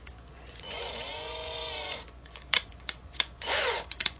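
Cordless drill motor whirring steadily for about a second while its keyless chuck is gripped by hand, then a few sharp clicks and a short rattle.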